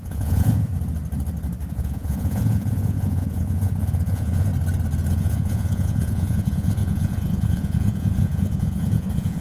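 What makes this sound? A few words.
car engine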